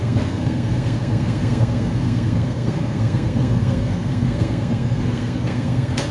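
Steady low mechanical hum of household machinery running in a kitchen, with a few faint ticks, the clearest about five and a half seconds in.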